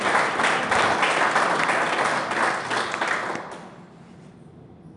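Audience applauding, with many separate hand claps, dying away about four seconds in.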